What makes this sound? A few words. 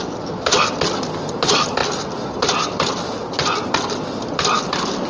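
punching bag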